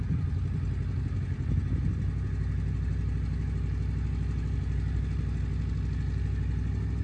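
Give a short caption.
A chainsaw running some way off, its pitch rising and falling a few times.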